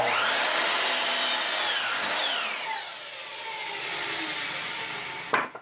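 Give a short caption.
Electric sliding miter saw (chop saw) switched on with a rising whine, its blade cutting through a length of 2x3 lumber. It is switched off, and the blade spins down with a long falling whine.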